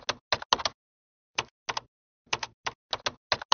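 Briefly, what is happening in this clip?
Keyboard typing clicks in short, irregular clusters of two to five keystrokes, with silence between the clusters.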